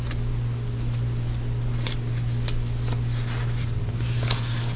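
Paper sheets handled and turned by hand: scattered soft ticks and a short rustle about four seconds in, over a steady low hum.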